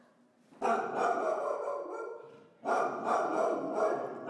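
Pit bull barking at a cardboard box held out toward her, a box she is afraid of. The barking comes in two long, loud runs, starting about a second in with a short break in the middle.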